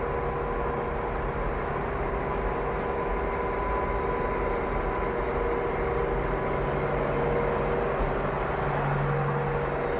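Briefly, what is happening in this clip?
Steady highway driving noise from a moving car: tyre and road rumble with an even engine drone and a faint steady whine, unchanging throughout.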